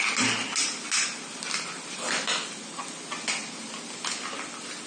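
Small sharp clicks and taps from handling a headlamp with its batteries just loaded: about half a dozen clicks in the first three and a half seconds, fewer and fainter after.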